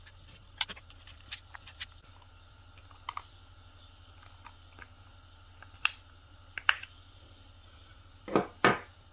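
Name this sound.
hair clipper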